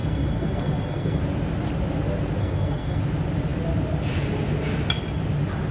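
Light clinks of a metal fork against a ceramic plate, the sharpest with a brief ring about four and a half seconds in, over a steady low rumble.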